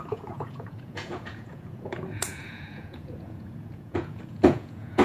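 Handling of a thin plastic water bottle: scattered small clicks and crackles, with two sharp, louder crackles near the end.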